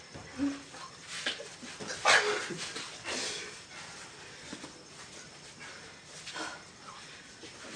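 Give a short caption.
Scattered scuffling and a few sharp knocks from two people play-fighting, with short bursts of voice or laughter in between.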